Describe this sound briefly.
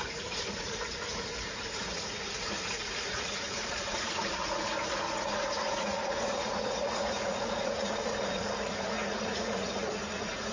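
Geberit concealed cistern filling for the first time through its inlet valve.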